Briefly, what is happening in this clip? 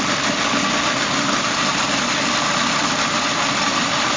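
Countertop food processor motor running steadily with a faint high whine, its blade pureeing chopped strawberries, onion, garlic and chipotle into a vinaigrette base.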